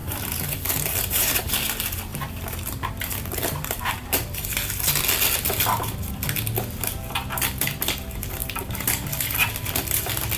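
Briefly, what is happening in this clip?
Thin tracing paper being torn away from machine-stitched fabric: a continuous crackling, ripping sound made of many small quick tears.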